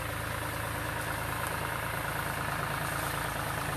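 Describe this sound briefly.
Diesel tractor engine running steadily while it powers a tractor-mounted orchard sprayer.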